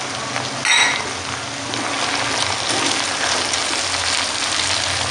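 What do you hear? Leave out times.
Chicken, peas and vegetables sizzling and bubbling in a frothy liquid in a non-stick pan, stirred with a silicone spatula, the liquid cooking down.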